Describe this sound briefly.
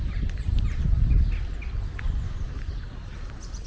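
Footsteps walking along a dirt path, with small birds chirping in short, high calls several times.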